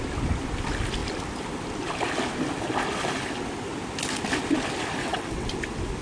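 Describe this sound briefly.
Shallow stream running over rocks, with hands splashing and groping about in the water; a few sharp splashes stand out.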